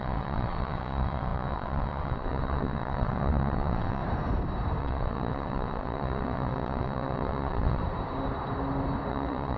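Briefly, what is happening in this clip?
Boeing 767 freighter's General Electric CF6 turbofans running at low thrust while the jet taxis.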